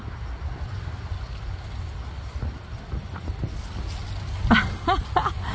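Steady low outdoor rumble with faint scattered clicks, then a person laughing in a few short bursts about five seconds in.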